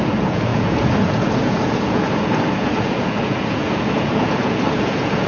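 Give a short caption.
Heavy cloudburst rain heard from inside a house, a steady hiss of rain on the roof and window.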